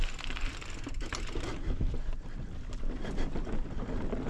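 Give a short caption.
Mountain bike rattling and clattering over rough trail, with a run of quick clicks and knocks over wind rumble on the microphone.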